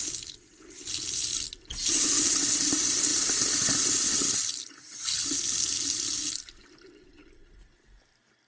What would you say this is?
water bathroom sink faucet on off
bathroom, faucet, off, sink, water